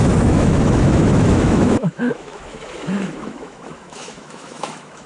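Loud, steady rush of whitewater rapids around a kayak. About two seconds in it cuts off abruptly to quieter slow-moving water with a few faint splashes.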